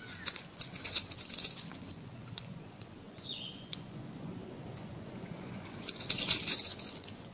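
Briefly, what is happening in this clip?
Eastern gray squirrel foraging in a pile of bird seed close by, with several bursts of crackly crunching and rustling of seeds.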